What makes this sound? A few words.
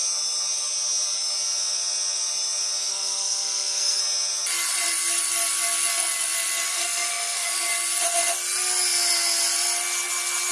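grinder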